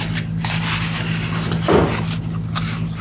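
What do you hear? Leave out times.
Light rustling and tapping from handling a paper planner and sticker sheets on a table.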